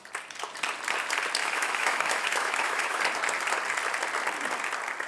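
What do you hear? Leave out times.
Audience applauding.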